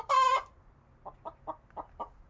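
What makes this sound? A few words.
chicken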